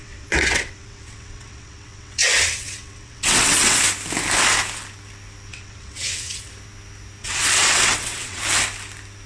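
Pre-milled brewing grain scooped from a cloth sack and poured into a plastic bowl on a kitchen scale: several rustling pours, each about a second long, with a sharp knock about half a second in as the bowl is set down.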